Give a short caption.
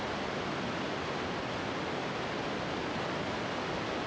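Merced River whitewater rushing over rapids: a steady, loud wash of water noise.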